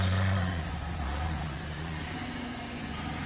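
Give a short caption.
Nissan Patrol off-road SUV's engine revving up and easing off several times as it works at a steep dirt bank.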